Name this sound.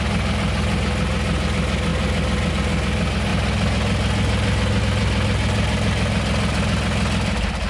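diesel engine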